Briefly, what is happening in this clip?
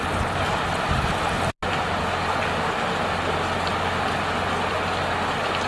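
Steady rushing of a shallow mountain stream flowing over rocks.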